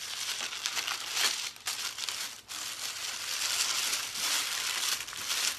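Crinkly white wrapping being crumpled and pulled apart by hand as a cosmetic sample is unwrapped, a continuous rustling crackle.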